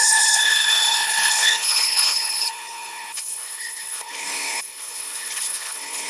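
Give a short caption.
CNC router spindle running a 2-inch-wide planer (surfacing) router bit across a board.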